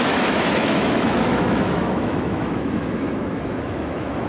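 Loud jet noise from AMX ground-attack jets flying past overhead. The hiss in the noise fades from about two seconds in as the jets move away.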